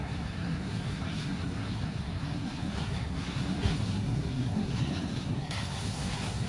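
Wind buffeting the microphone: a steady, low, gusty rumble with no distinct events.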